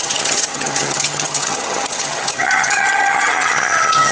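Cumin seeds sizzling and crackling in hot oil in a small steel pan, a tadka. About two and a half seconds in, a long level call holds for nearly two seconds over the sizzle and is the loudest sound.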